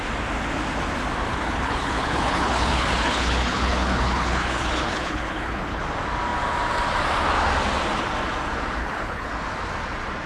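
Vehicle traffic noise: a steady rush with a deep rumble that swells twice, about three and a half and seven and a half seconds in, as vehicles go by.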